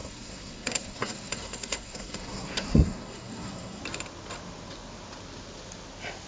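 Light metallic clicks and clinks of a two-jaw puller being fitted by hand onto a steel plate bolted to a scooter flywheel, with one dull thump about two and a half seconds in.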